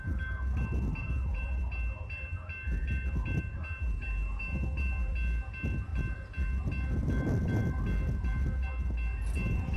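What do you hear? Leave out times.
Freight train's coal hopper cars rolling past on the rails, wheels clicking over the joints.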